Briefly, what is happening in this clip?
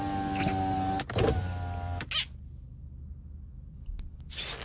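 A car's electric power window motor whines as it is run up and down over and over.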